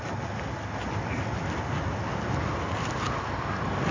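A small two-wheeler engine running steadily while riding along a road, with wind rushing over the microphone.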